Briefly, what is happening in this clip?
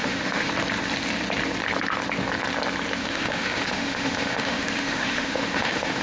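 Cornflour-coated boneless chicken pieces deep-frying in hot oil: a steady bubbling sizzle full of small crackles and pops as a wire skimmer turns them. A low steady hum runs underneath.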